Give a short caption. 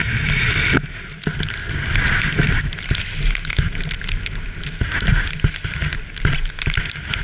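Sled sliding over snow while towed by a snowmobile.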